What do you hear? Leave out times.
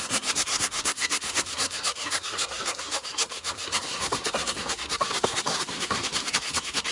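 Hand saw cutting through a rosewood blank in steady back-and-forth strokes.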